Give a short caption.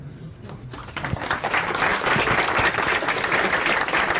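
Audience applauding.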